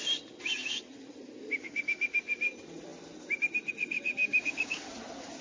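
A loft full of pigeons: a low murmur of cooing and wing flutters, with a bird's high chirps coming in two rapid runs about one and a half and three and a half seconds in.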